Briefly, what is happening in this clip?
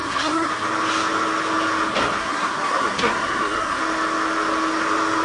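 Electric roller shutter lowering over a glass balcony door: a steady motor hum.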